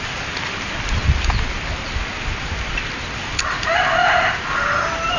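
A rooster crows once, a drawn-out call starting about four seconds in that drops slightly in pitch at the end. Before it there is a brief low rumble and a few sharp clicks.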